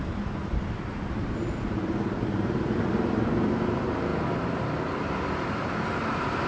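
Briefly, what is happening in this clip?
Busy road traffic with motor vehicles passing.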